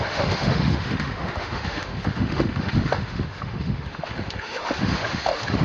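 Wind buffeting the camera microphone in gusts, over the rush of shallow river water.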